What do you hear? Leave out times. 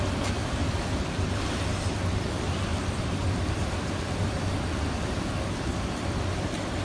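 Steady street traffic noise from a line of cars on an icy, slushy road, their engines running with a low hum.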